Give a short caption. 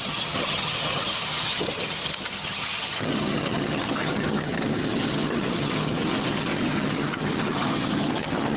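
Pieces of pork offal sizzling on a hot grill.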